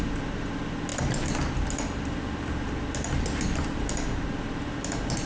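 Computer keyboard and mouse being operated: several small clusters of short clicks, a little over a second in, around three seconds in and near the end, over a faint steady low hum.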